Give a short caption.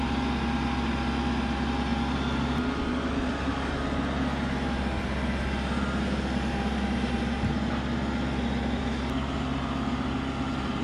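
Kubota wheel tractor's diesel engine running steadily at one constant speed while the tractor carries a heavy log on its loader's pallet forks.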